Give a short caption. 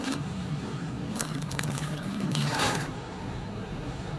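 Supermarket background with a steady low hum, over which plastic packaging is rustled and crinkled, with scattered clicks and clatters.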